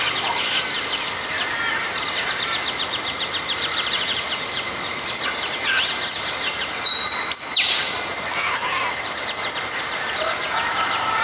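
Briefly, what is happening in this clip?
Small birds calling faintly.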